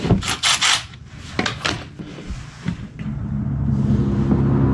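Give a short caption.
A few sharp metal clicks and knocks from hand tools at the oil pan.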